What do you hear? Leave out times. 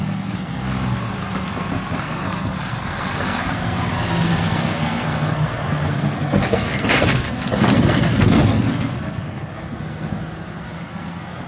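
Road traffic crossing a railroad grade crossing.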